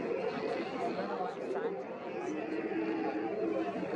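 A hauled-out colony of Steller sea lions calling all at once: a steady din of many overlapping low growls.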